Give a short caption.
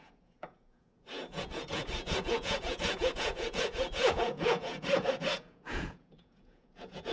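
Hand saw cutting into a rough-sawn wooden timber in quick back-and-forth strokes, in about six bouts with short pauses between them. These are a row of kerf cuts about a quarter inch apart down to a marked line, the first step in straightening and squaring the timber.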